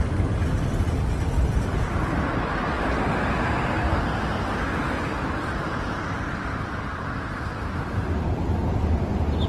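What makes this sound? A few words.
sizzling meat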